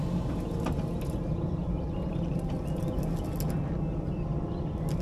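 Small outboard motor running steadily at slow trolling speed, a low even hum. A few light clicks near the end.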